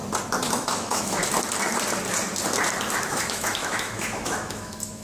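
A group of people applauding: many overlapping hand claps that start just after the beginning and die away near the end.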